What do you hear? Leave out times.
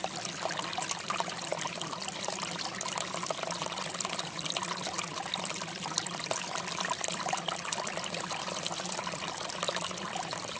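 Steady running water, trickling without a break.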